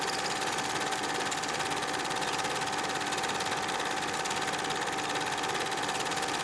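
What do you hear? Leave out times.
8 mm film projector running: a steady mechanical whir with a constant high hum over an even hiss.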